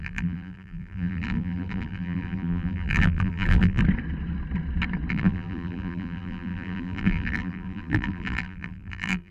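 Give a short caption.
Mountain bike riding fast down a rough dirt trail, heard from a camera mounted on the bike: constant rattling and knocking over bumps, tyre noise and wind on the microphone, with two brief smoother, quieter moments.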